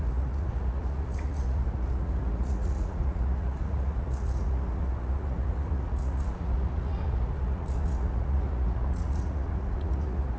a bird chirping in the morning before sunrise. dense noise of the waking city. mother with kids passing by. (roland r-07)
17 December 2019, 07:53